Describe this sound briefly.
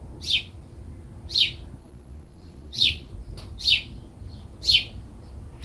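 A songbird calling.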